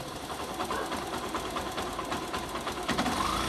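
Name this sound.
motorcycle engine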